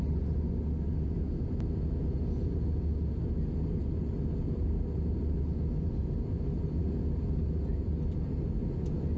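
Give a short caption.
Steady low rumble of an airliner cabin in flight: engine and airflow noise heard inside the cabin over the wing.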